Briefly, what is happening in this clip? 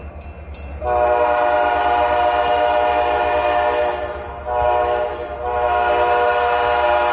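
Five-chime K5LA air horn on an EMD SD40 diesel locomotive sounding the grade-crossing signal.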